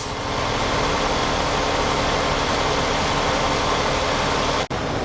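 Emergency vehicles, a fire engine among them, idling at the roadside: a steady low engine drone with a faint hum. There is a short hiss right at the start.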